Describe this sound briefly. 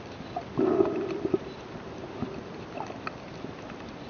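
Underwater sound on a shallow coral reef, recorded with the camera held below the surface.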